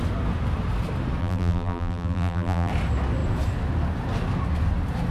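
Steady low rumble of outdoor background noise, with a few faint taps of a knife slicing raw meat on a wooden chopping board.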